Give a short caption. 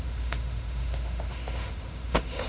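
Hands handling small objects on a tabletop: scattered light clicks and taps.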